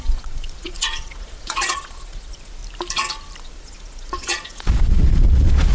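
Liquid being poured through a narrow nozzle into a titanium bottle, glugging and dripping in separate gulps about once a second. A little over four and a half seconds in it gives way to steady wind buffeting the microphone.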